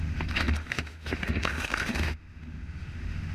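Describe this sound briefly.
Toyota HJ61 Land Cruiser's 12H-T turbo-diesel straight-six running at low revs, a steady deep rumble heard through a body-mounted camera.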